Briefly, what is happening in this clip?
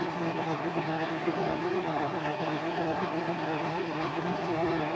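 Mini lathe spinning up and running at a steady speed, its motor and drive giving an even hum with a few steady tones. A hand file is held against the spinning 6061 aluminium pulley to round its corners.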